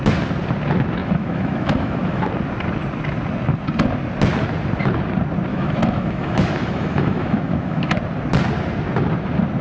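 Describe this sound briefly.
Fireworks display.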